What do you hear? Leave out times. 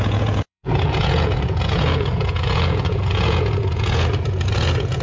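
Supercharged methanol-burning mega truck engine running loudly and revving up several times in rising sweeps.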